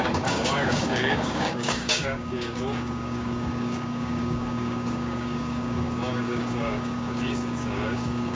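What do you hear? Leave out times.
Steady electric motor hum from a copper cable stripping machine.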